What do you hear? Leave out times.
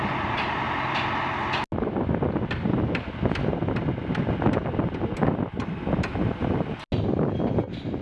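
Construction-site machinery.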